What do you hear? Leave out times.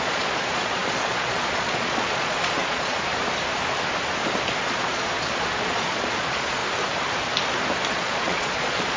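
Steady medium rain: an even hiss of falling rain with a few sharper drop ticks now and then.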